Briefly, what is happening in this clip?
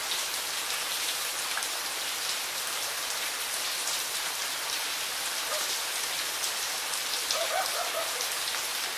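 Heavy rain falling steadily: a dense, even hiss with fine, quick patter of individual drops throughout.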